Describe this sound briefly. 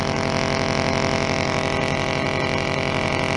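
Half-bridge solid state Tesla coil arcing, a loud steady buzz whose pitch is set by the interrupter. After a long continuous run it is switched on and off in four short bursts.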